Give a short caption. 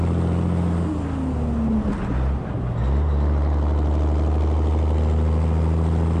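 Peterbilt 362 cabover semi's diesel engine pulling through the gears, heard from the trailer behind the cab. The engine note falls sharply at each of four upshifts, with steady pulling between them, over a rush of wind and road noise.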